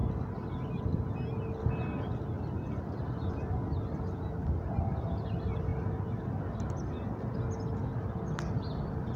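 Outdoor ambience: a steady low rumble with a faint constant hum, and faint bird chirps scattered throughout.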